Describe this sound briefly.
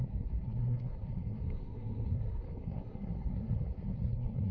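Toyota Land Cruiser 60 series driving a 4x4 track, its engine droning at steady revs.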